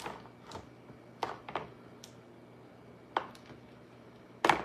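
Plastic card sleeves and toploaders handled in the hand: a handful of short crackles and taps, the loudest near the end, over a faint steady hum.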